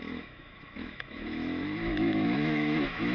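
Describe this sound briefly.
Honda CRF four-stroke single-cylinder motocross bike being ridden hard, its engine revving up and falling back again and again through the gears.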